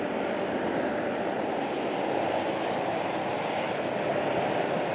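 Steady highway traffic noise as vehicles pass on the road, growing a little louder towards the end.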